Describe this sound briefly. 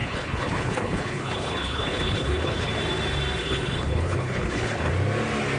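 Car engine idling, heard from inside the stationary car's cabin, with steady street traffic noise around it.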